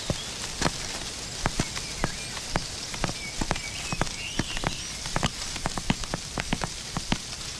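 Footsteps of several people walking across a hard floor: sharp, irregular steps, a few a second, over a steady background hiss.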